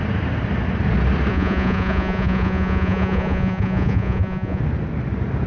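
Low, steady rumble of road traffic, swelling a little from about a second and a half to three and a half seconds in.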